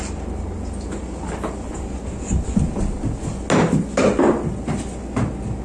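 A few separate knocks and thumps of household things being handled, loudest about four seconds in, over a low steady room hum.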